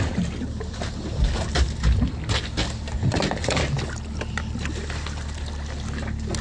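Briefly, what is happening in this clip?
A boat's engine idling with a steady low hum, under irregular water splashes and knocks at the hull as a large cod is held alongside and unhooked at the surface.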